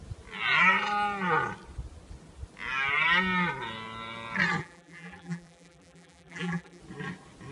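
Red deer stag roaring in the rut: two long, drawn-out roars, then a string of short grunting calls.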